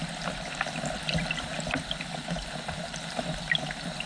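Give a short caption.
Underwater ambience picked up by a submerged camera.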